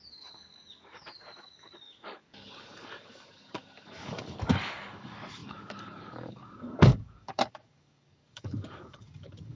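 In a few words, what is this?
car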